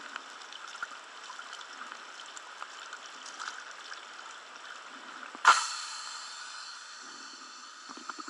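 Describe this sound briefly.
Lake water sloshing and lapping around a scuba diver at the surface.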